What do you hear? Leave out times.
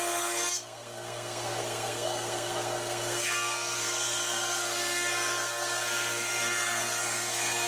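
1.5-horsepower Grizzly spindle shaper running with a steady hum as boards are fed past its cutter, which cuts a profile along the edge.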